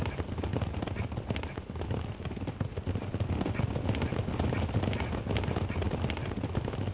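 A horse's hoofbeats on the ground, irregular knocks over a steady low rumble.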